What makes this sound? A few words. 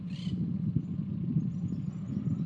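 bird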